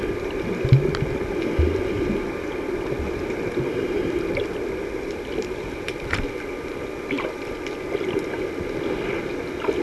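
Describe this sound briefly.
Muffled underwater ambience picked up by a GoPro camera inside its waterproof housing: a steady dull rush with a faint constant tone above it, scattered light clicks and a few soft low thumps.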